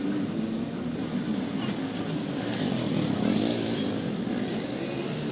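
Steady background noise of a roadside workshop, with a vehicle engine running and faint voices.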